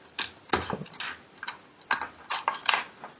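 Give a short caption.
Irregular small clicks and knocks of hard plastic and metal as a replacement Roomba brush motor is handled and pressed into its green plastic brush housing.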